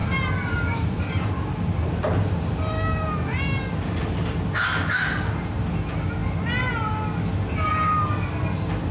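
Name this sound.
cat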